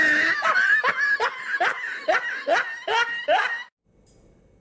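High-pitched laughter: a rapid run of short giggles, each falling in pitch, about two a second. It cuts off sharply about four seconds in.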